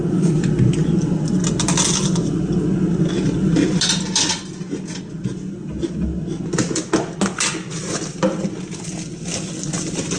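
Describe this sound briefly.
Kitchen dishes and utensils clinking and clattering as a ceramic bowl and tray are handled at the stove.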